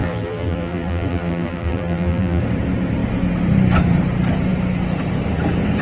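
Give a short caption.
Kobelco SK200 hydraulic excavator's diesel engine running under working load as the arm digs through grass and soil, its steady drone swelling and easing several times with the digging, with scattered faint knocks.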